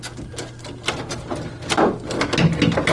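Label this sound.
plastic parts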